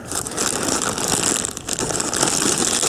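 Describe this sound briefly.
Thin clear plastic bag crinkling and rustling as hands handle it, with irregular crackles throughout.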